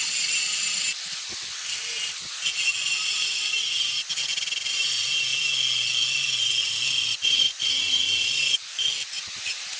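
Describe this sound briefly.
Angle grinder grinding down proud welds on a steel stair stringer: a steady high-pitched whine and hiss of the disc on the steel.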